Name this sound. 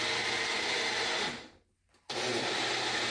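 blender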